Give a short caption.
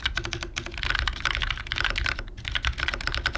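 Fast typing on an Antipode Studio FLX Virgo split ergonomic mechanical keyboard with Krytox-lubed Cherry MX Purple tactile switches, a gasket-mounted polycarbonate plate and GMK keycaps: a dense run of overlapping keystroke clacks.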